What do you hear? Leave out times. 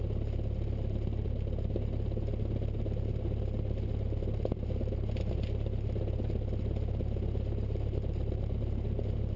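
A Cessna 172's piston engine and propeller running steadily at taxi power, heard from inside the cabin.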